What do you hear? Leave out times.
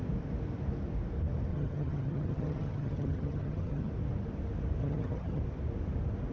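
Low rumble and steady hum of a large cruise ship's machinery as it manoeuvres close alongside a quay, with wind gusting on the microphone.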